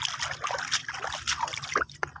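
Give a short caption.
Water splashing and dripping in a string of short, irregular splashes.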